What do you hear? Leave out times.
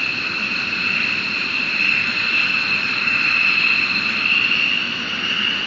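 F-15E Strike Eagle twin jet engines running at idle on the taxiway: a steady high-pitched turbine whine over a low rumble.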